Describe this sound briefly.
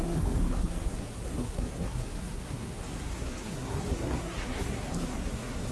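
Steady rain with thunder rumbling several times.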